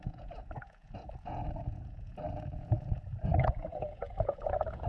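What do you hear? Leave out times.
Muffled underwater sound recorded while freediving: water gurgling and moving around the diver.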